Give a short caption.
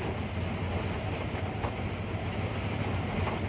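ZCU-30 diesel-electric locomotive running at speed, heard from its cab: a steady rumble of engine and wheels on the rails.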